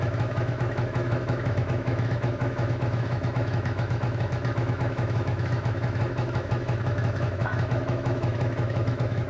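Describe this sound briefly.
A 2014 Gilera Runner SP 50 scooter's stock 50 cc two-stroke single-cylinder engine idling steadily.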